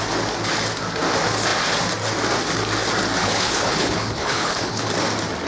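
Crumpled packing paper and plastic bags rustling and crinkling in repeated swells as hands rummage through a cardboard box.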